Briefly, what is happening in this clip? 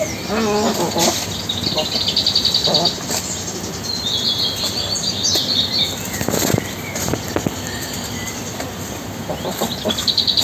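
Backyard hens clucking softly while they feed on Swiss chard.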